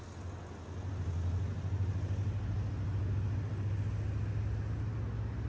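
Wind buffeting the phone's microphone: a steady low rumble that grows louder about a second in, over a faint even outdoor hiss.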